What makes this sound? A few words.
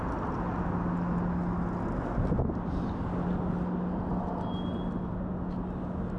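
wind noise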